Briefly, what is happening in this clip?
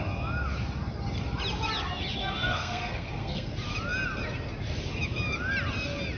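Birds calling.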